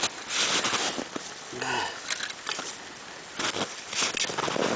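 Irregular rustling and crunching of snow and winter clothing as an ice angler handles a freshly caught fish on the ice. A single sharp click stands out near the end.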